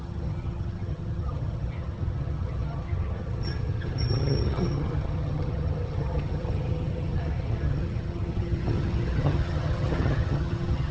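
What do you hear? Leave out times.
Busy street ambience heard from a slowly moving bicycle.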